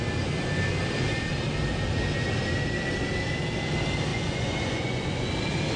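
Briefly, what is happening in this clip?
McDonnell Douglas MD-82's rear-mounted Pratt & Whitney JT8D turbofans running while the jet taxis.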